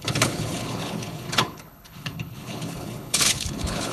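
Metal baking tray being slid out of an oven on its rack, scraping with a few sharp metallic clicks, over a steady low hum.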